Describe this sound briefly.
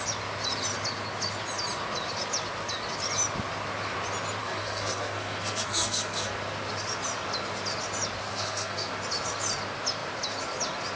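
Great tits calling at a nest box: a string of short, high chirps.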